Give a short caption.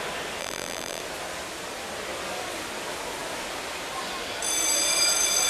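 Steady noisy wash of an indoor swimming pool during an underwater hockey match.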